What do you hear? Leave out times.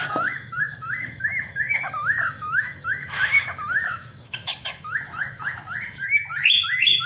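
Cockatiel singing.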